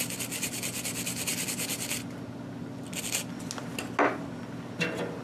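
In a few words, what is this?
rubbing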